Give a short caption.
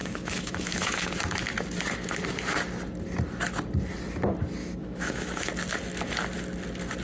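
Clear plastic wrapping and a padded paper mailer crinkling and tearing as a package is opened by hand.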